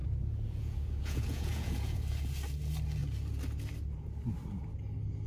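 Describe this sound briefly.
Low, steady vehicle engine rumble heard from inside a car cab.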